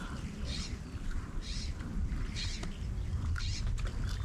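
A short, high animal call repeating about once a second, over a low steady rumble.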